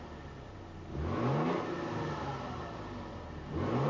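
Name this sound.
truck engine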